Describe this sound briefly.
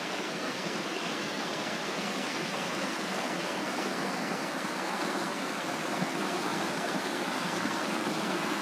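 Shallow mountain stream rushing over rocks and fallen logs: a steady, unbroken rush of water.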